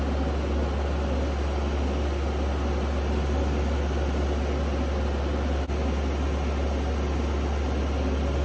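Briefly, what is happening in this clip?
Concrete mixer truck and concrete pump running steadily, a constant low diesel drone, as the mixer discharges grout down its chute into the pump's hopper.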